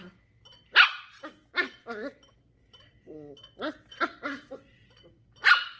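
A 10-week-old Shetland sheepdog puppy yapping, about eight short barks in quick bunches with brief pauses between them.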